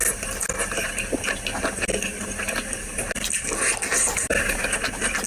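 Close-miked eating of rice and curry: wet chewing and lip-smacking with many small clicks from the mouth.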